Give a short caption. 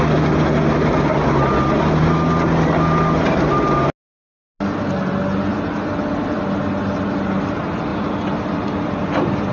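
Caterpillar D9T crawler dozer's diesel engine working under load, its pitch rising and falling a little.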